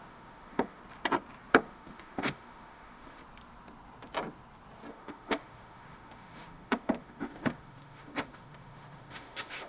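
Sharp plastic clicks and taps, about a dozen at uneven intervals, from plastic trim clips being pried out and handled on a car's trunk trim cover.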